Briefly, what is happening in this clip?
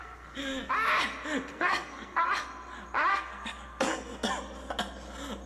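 A man laughing heartily in long runs of short, repeated laughs, broken by brief pauses.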